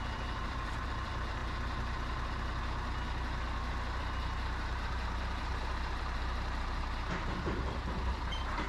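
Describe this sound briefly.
HGV tractor unit's diesel engine running as it reverses slowly under a trailer to couple up.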